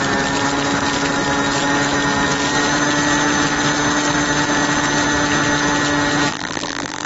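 A Bixler 2 model plane's electric motor and propeller running steadily in cruise: a constant hum with overtones.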